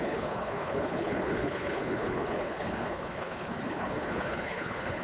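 Dyson Ball Animal 2 upright vacuum cleaner running, pushed across a hardwood floor: a steady rushing whir with a faint high whine.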